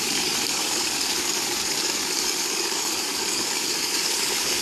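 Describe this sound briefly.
Tap water running from an outdoor spigot into a black solar shower bag, a steady loud rush as the bag fills.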